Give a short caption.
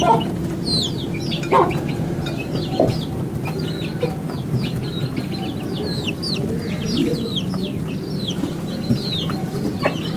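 Chickens clucking: a handful of short, louder calls, spread through the clip, over a continual faint twitter of high chirps and a low steady hum.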